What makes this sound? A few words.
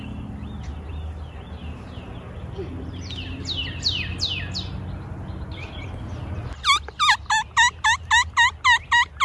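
turkey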